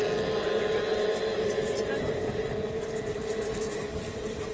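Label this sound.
outboard engine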